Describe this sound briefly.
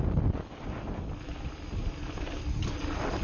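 Mountain bike riding fast down a dirt trail: wind buffeting the camera microphone over the rattle of the bike and frequent knocks as it hits bumps.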